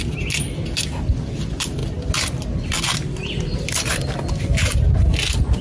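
Kitchen knife slicing okra pods held in the hand, a series of short crisp cuts at an uneven pace of about one to two a second.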